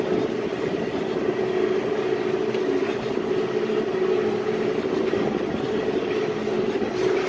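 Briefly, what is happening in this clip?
John Deere 5100E tractor's diesel engine running steadily under load while pulling a John Deere 435 round baler along a hay windrow, a constant mechanical drone.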